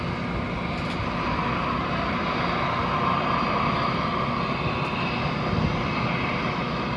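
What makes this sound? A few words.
jet engine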